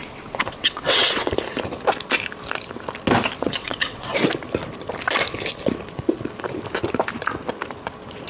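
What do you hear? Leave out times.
Close-miked chewing and biting of braised pig's trotters: an irregular run of sharp mouth clicks and smacks.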